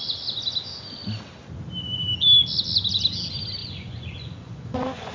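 A songbird singing two phrases, each starting on a clear held whistle and breaking into a quick jumble of higher notes, over soft outdoor background noise.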